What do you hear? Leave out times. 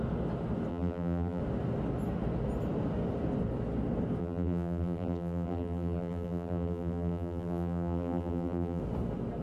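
Keikyū 2100 series electric train heard from inside the passenger car while running: a steady rumble of wheels and running gear on the track, with faint steady tones under it.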